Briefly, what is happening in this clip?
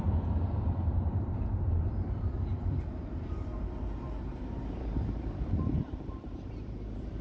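Low engine and road rumble heard inside a car's cabin.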